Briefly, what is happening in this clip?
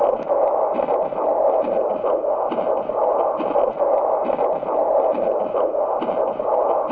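Handheld pocket Doppler over the carotid artery, playing the blood flow through its small speaker as a rhythmic whooshing with each heartbeat. After each systolic whoosh comes a diastolic whoosh: blood flowing back toward the heart, the sign of aortic regurgitation.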